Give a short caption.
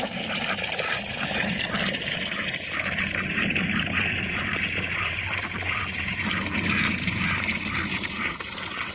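Water running and trickling.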